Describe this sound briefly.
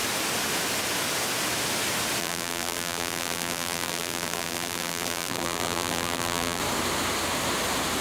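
Steady rush of a mountain stream flowing alongside the trail.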